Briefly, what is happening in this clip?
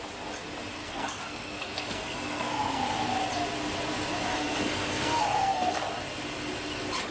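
Workshop room noise: a steady hum with a few light clicks, and voices talking in the background.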